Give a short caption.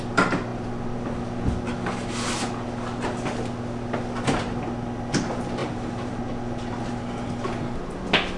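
Dry O-shaped cereal poured from its box into a ceramic bowl.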